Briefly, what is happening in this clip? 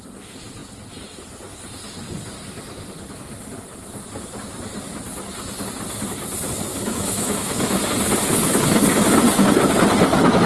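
Small steam tank locomotive and its coach running past.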